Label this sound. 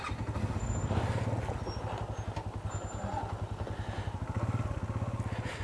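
motorcycle engine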